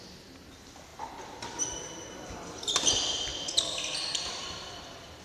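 Badminton play: sneakers squeaking briefly on the court floor and sharp racket hits on the shuttlecock, the busiest stretch about two and a half to three and a half seconds in.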